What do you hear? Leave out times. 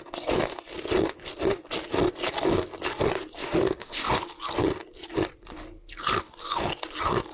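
Ice being crunched between the teeth and chewed.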